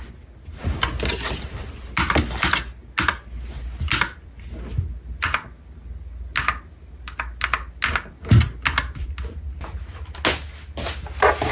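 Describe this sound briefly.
Desk items being handled and set down on a hard desktop: irregular clicks, taps and knocks.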